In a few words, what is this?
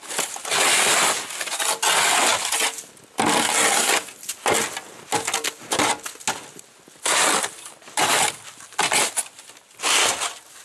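snow brush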